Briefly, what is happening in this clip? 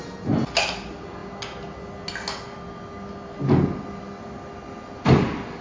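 Workpiece and jig handling on a woodworking CNC table: wooden frame pieces and hold-down clamps being set and locked, heard as a string of irregular knocks and clacks.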